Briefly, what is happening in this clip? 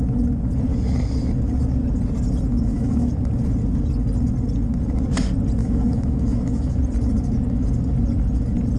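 Steady low rumble of a moving bicycle: wind buffeting and road vibration on the bike-mounted camera as it rolls along the road.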